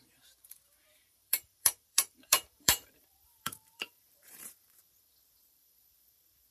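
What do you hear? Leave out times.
Hand ratchet spanner with a socket clicking as a bolt is run into a threaded hole.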